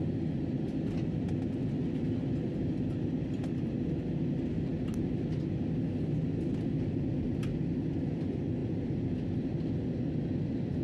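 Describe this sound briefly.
Airbus A320 cabin noise heard from a window seat: the steady roar of engines and airflow on descent, with a faint steady hum through it.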